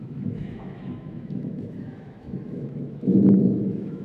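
Loud, muffled low rumbling from a handheld microphone being handled, loudest near the end.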